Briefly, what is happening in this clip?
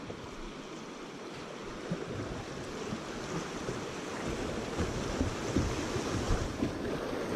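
River water rushing through a small rapid around a kayak's hull, with wind buffeting the microphone.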